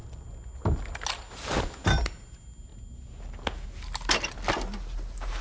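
Irregular knocks, clicks and rattles over a low steady rumble.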